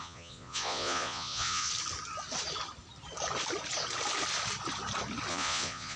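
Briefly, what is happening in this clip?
Water splashing and sloshing in irregular bursts as a person wades and works with their hands in a shallow, weedy pond.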